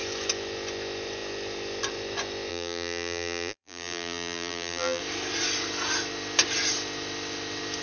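A steady hum, with a few light taps and scrapes of a steel slotted spatula in an aluminium karahi of sugar syrup. After a brief cut-out about halfway, the boiling syrup gives a few short splashy bursts and a sharp tap.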